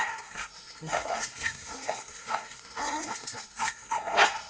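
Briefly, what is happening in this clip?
Two puppies, a golden retriever and a smaller black-and-white dog, barking in short bursts as they play-fight.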